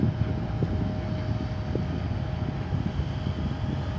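Steady low outdoor rumble with a faint steady hum that stops near the end.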